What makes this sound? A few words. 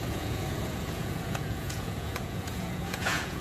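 traffic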